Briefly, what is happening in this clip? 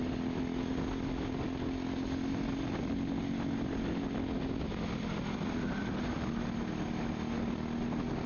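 Racing kart engine running hard at high revs, heard close up from the driver's seat.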